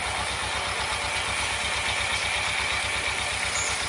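An engine idling: a steady low throb with an even rhythm.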